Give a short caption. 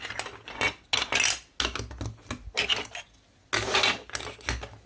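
Large plastic building blocks being handled and pressed together: irregular clicks and snaps of hollow plastic bricks, with a few longer bursts of pieces clattering against each other.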